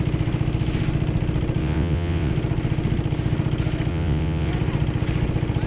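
A boat's motor engine running steadily at an even speed, with a fast, regular chugging.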